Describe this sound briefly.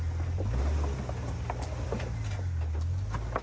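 Off-road vehicle driving down a rough trail.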